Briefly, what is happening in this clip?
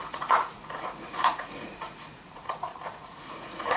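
Apple TV product box and its packaging being handled one-handed: irregular knocks, clicks and rustles.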